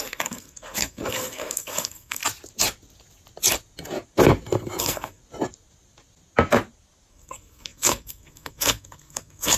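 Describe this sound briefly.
Hands kneading, stretching and squeezing glossy slime mixed with add-in pieces, giving irregular sticky crackles, pops and squelches.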